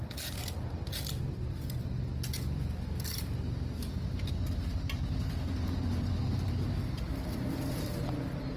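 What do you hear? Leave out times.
Metal litter tongs clicking and scraping against a concrete gutter as leaves and litter are picked out, in irregular short clinks.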